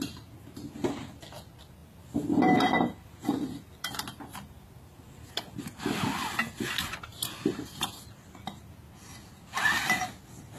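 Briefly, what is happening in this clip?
Scattered rustling and irregular light knocks of bags and gear being handled on a wooden boardwalk.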